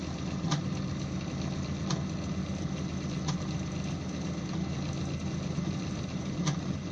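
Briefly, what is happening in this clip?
Desktop FDM 3D printer running a print: its stepper motors drive the print head and bed in a steady mechanical drone.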